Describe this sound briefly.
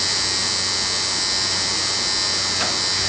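Electric nail drill running steadily with a high whine as its cone-shaped bit works along the side of the nail and the cuticle.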